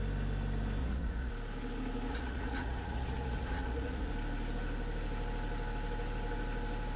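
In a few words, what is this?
tractor engine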